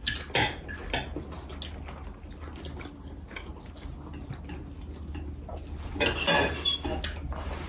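Knives and forks clinking and scraping on ceramic dinner plates as steak is cut, in scattered sharp clinks, the loudest cluster about two-thirds of the way through.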